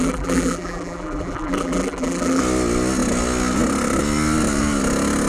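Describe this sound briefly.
Kawasaki KX100 two-stroke dirt bike engine being ridden hard, revving up and down with the throttle so its pitch keeps rising and falling.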